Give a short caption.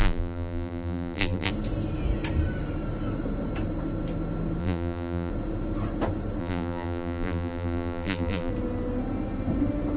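Steady electrical hum of a stationary electric train, heard from inside the cab.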